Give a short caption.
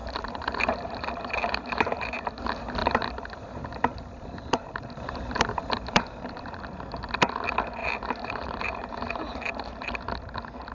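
Bicycle being ridden: steady rolling and wind noise with frequent sharp knocks and rattles throughout.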